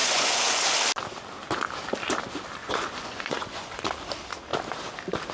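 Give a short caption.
A mountain stream rushing steadily.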